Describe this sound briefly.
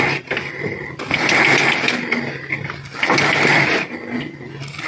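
Spinning reel being cranked, its gears whirring and ratcheting in several bouts as a hooked fish is reeled in on a bent rod.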